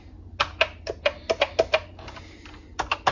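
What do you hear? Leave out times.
Keys being typed on a Commodore VIC-20 (VIC-1001) keyboard.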